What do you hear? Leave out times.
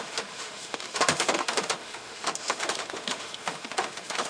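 A person eating close to the microphone.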